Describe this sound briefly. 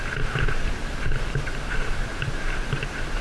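KTM Fat Rat fat bike with 4-inch tyres riding through a creek crossing and onto sand and dirt.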